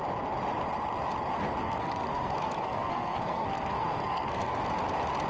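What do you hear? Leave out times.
Wind rushing over an action camera's microphone on a road bike descending at speed, a loud, steady noise.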